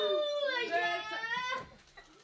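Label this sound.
child squeal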